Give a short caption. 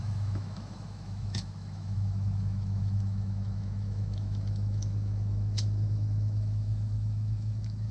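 A steady low rumble, like a running engine or motor.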